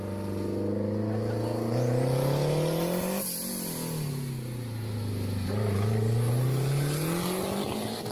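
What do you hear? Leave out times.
Car engine being driven and revved: a rough, pulsing engine note.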